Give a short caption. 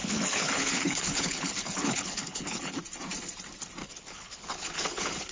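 A black cylindrical shrimp trap (covo) being hauled out of the water and handled in a wooden canoe: water dripping and splashing off it, with irregular knocks and rustles.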